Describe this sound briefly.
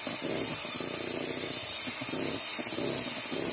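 Electric hand mixer running steadily at speed, its beaters whipping a white cream in a stainless steel bowl, with quick uneven knocks of the beaters against the bowl.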